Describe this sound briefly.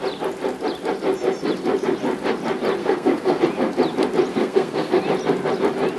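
Prussian T 18 tank locomotive 78 468 working hard up a steep grade: a steady rhythm of exhaust chuffs that grows louder as the engine draws nearer.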